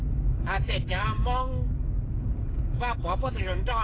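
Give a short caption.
Steady low road and engine rumble inside the cabin of a moving car, under a man's intermittent talk.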